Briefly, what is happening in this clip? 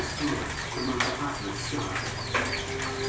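Doves cooing over and over, low wavering notes, against a steady hiss of rain with scattered drips.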